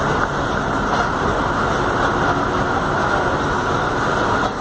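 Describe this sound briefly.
Volkswagen 17-230 OD city bus driving, heard from inside the passenger cabin.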